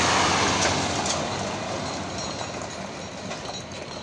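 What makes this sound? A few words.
fire engine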